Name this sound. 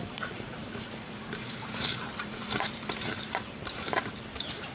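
mortar and pestle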